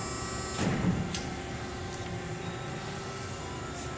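LVD 240-ton hydraulic press brake running, its hydraulic power unit giving a steady hum with several constant tones. A short clunk and then a sharp click come about a second in.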